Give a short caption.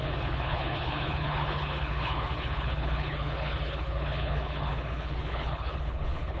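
Metra EMD F40PH-series diesel locomotive running with a steady, deep engine drone and rail noise as the commuter train moves away, growing slightly fainter.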